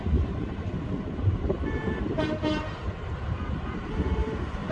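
Tractor horns tooting in short blasts, one a little past halfway and another starting near the end, over the low rumble of the approaching tractor convoy's engines.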